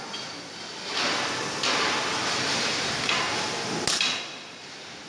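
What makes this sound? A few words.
cutting torch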